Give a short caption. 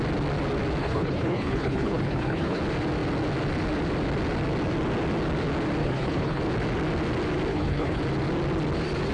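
A SYMA quadcopter's small motors and propellers buzzing loudly and steadily, close to the microphone, the pitch wavering a little as the motor speeds change in flight.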